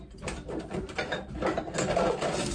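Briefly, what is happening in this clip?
Clicking and clattering of kitchen dishes being handled.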